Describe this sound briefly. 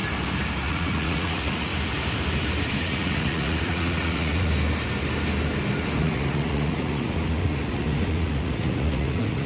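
Passenger train pulling into a station behind a ZCU-30 diesel-electric locomotive.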